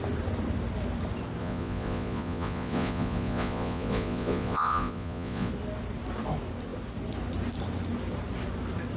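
A dog moving around with the metal tag on its collar jingling in light, scattered clinks. One short sharp sound stands out about four and a half seconds in.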